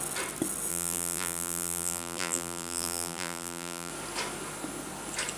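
Steel spoon stirring chopped onions and ginger-garlic paste in a kadai. It makes a faint soft scraping, with a few scattered light clicks of the spoon against the pan.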